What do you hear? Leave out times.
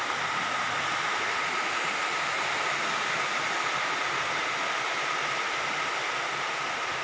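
Heavy rain pouring steadily, splashing onto a flooded concrete rooftop terrace.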